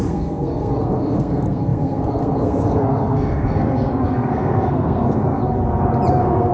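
Boeing 777-300ER's GE90-115B turbofan engines passing overhead: a steady jet rumble with a whining tone that slowly falls in pitch as it grows louder. Short high chirps repeat faintly above it.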